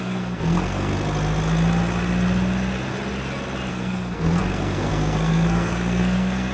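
Truck engine idling, a steady low hum that breaks off and starts again about half a second in and again midway, like a looped engine recording.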